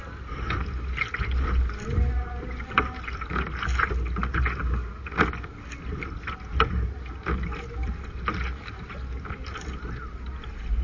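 Kayak paddle strokes from a K1 sprint kayak: the blade catching and splashing in the water about once a second, over water washing against the hull. A steady low rumble of wind buffets the bow-mounted microphone.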